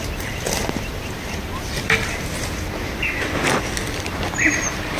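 A few knocks of a long-handled digging tool hitting stony ground, the sharpest and loudest about two seconds in. Birds chirp faintly.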